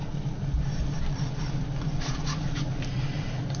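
Knife working into a whole trout on a plastic cutting board, with soft handling knocks about a second in, over a steady low hum.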